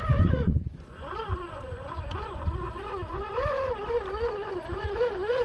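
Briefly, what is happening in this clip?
Electric motor and gearbox whine of an RGT EX86100 V2 RC crawler as it churns through mud and water. The pitch wavers up and down constantly with the throttle.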